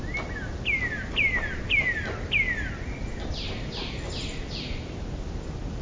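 A bird singing: four clear whistled notes, each falling in pitch, about two a second, followed by four quicker, higher notes, over a low steady background noise.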